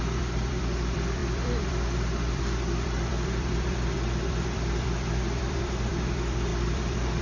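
A steady low mechanical hum with an even hiss, unchanging throughout, like an appliance or fan running in the room.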